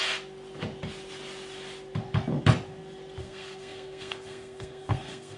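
A hand brushing flour across a wooden kneading board, then a wooden rolling pin knocking against the board a few times, loudest a little under 3 seconds in, as dough is rolled out. A steady faint hum lies underneath.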